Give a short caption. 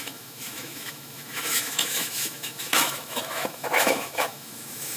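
Handling noise of Magpul MBUS polymer back-up sights and their cardboard box: soft rustling with a few sharp knocks and clicks.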